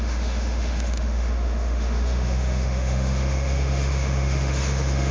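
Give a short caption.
Motor engine running steadily with a low drone, its pitch shifting in steps several times, over a constant rumble of motion noise.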